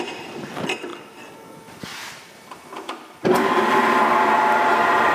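A few light clicks and knocks as a stainless exhaust tube is set in the saw. About three seconds in, a horizontal metal-cutting bandsaw starts suddenly and runs steadily with a strong hum, cutting the tube bend.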